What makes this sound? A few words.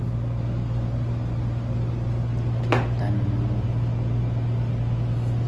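hum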